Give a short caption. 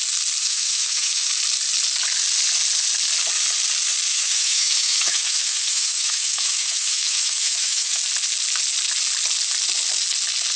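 Scored pork belly frying in its own fat in a hot pan: a steady, high sizzling hiss with scattered small crackles and pops.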